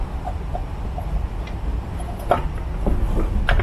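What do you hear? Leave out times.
Scattered light metallic clicks and taps as the 19 mm bolt for an MGB's oil filter housing is worked by hand, its threads not yet catching.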